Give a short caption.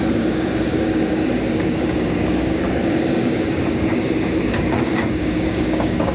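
JCB backhoe loader's diesel engine running steadily under load with a constant hum from the machine, as the backhoe arm digs and drags earth and stones.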